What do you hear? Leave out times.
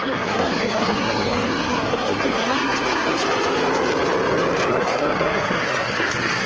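Aermacchi MB-339 jet trainers' Viper turbojet engines.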